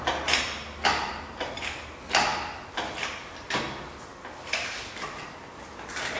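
Irregular sharp knocks and clicks, one or two a second, each with a short echoing tail.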